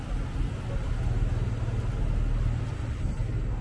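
Low, steady engine rumble of a city bus running beside the sidewalk, over general street traffic noise.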